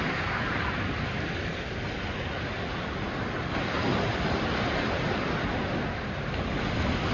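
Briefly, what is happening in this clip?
Sea surf washing onto a rocky shore.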